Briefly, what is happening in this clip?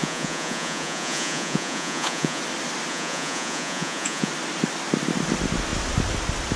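Steady hissing noise of aquarium aeration and pumps running.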